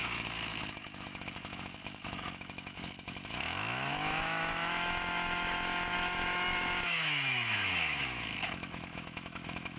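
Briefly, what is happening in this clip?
Small 20cc two-stroke brush cutter engine pull-started, idling.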